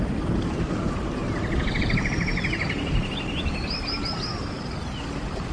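Rainforest ambience: a steady rush of falling water from a waterfall and rain. Birds call over it, with a fast trill about one and a half seconds in and short high chirping calls around one and a half and three and a half seconds in.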